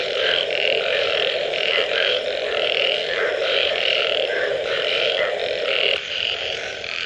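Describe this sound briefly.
Dense chorus of many frogs calling after rain. A lower band of calls runs continuously.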